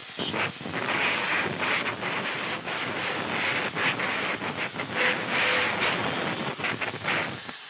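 Electric angle grinder grinding down a weld bead on a motorcycle clutch part: a steady high motor whine over the rasp of the disc on steel, with a few brief breaks where the disc comes off the metal. Near the end the whine falls as the grinder winds down, then the sound cuts off suddenly.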